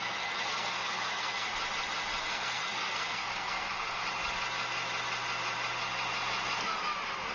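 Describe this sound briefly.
Metal lathe spindle running with a steady whine while the tool turns down the outside of a small rod.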